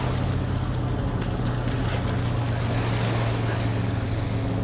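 A steady low motor-like drone with a dense hiss over it, unchanging in level.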